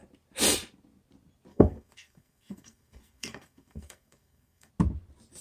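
A man grunting and exhaling as he lifts and tilts a heavy metal DAC/amplifier, with two sharp thumps, about one and a half and four and a half seconds in, as the unit's feet knock down on a wooden table, and small knocks and handling noises between.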